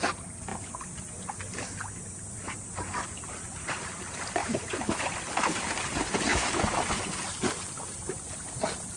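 Water splashing and sloshing in a small dog pool as a German shepherd plays in it, with irregular splashes that get busier about halfway through.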